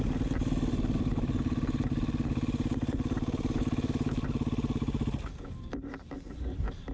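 Beta 500 RR dirt bike's single-cylinder four-stroke engine running at a steady pace with an even pulsing beat. About five seconds in, the engine sound drops away suddenly and a quieter, broken sound is left.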